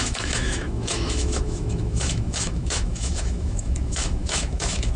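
Tarot cards being shuffled and handled by hand: a string of irregular, crisp snaps and flicks of card stock.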